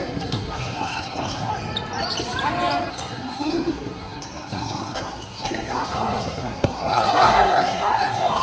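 Basketball game sounds in an echoing gym: the ball bouncing on the hardwood floor and sneakers squeaking as players run, busiest in the second half.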